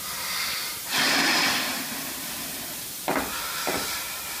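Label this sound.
breathing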